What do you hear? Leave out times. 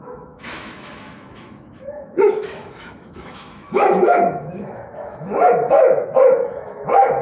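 Dog barking: one bark.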